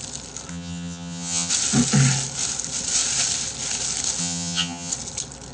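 Close-up eating sounds of bone-in chicken feet in spicy broth being pulled apart by hand and gnawed: wet chewing and tearing, with plastic food gloves crinkling, a few small clicks, and a short hum about one and a half seconds in.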